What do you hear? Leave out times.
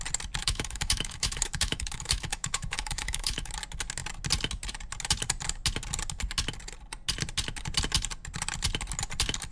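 Steady touch typing on an Ace Pad Tech Hall effect keyboard with linear magnetic switches and thin double-shot PBT/POM keycaps.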